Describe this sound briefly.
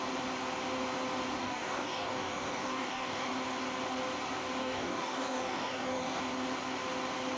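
Vortice Punto wall exhaust fan running steadily, an even whoosh of air with a motor hum.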